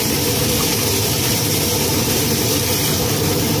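Shredded chicken and vegetables sizzling steadily in a hot frying pan while being stirred with a plastic spatula.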